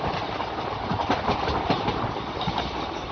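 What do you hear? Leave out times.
A passenger train's coaches running at speed, heard from the open doorway: a continuous rumble with frequent clicks of the wheels over rail joints.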